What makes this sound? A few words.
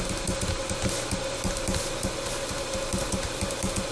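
stylus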